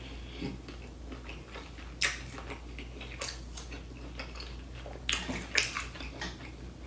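Close-miked eating of king crab legs: quiet chewing and lip smacking with several short, sharp wet clicks, a few of them bunched together near the end.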